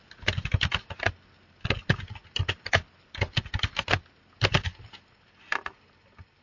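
Typing on a computer keyboard: several quick bursts of keystrokes, ending with a last few clicks about five and a half seconds in.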